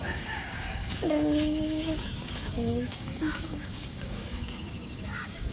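A steady high-pitched insect chorus trilling without a break. A faint voice is heard briefly about a second in.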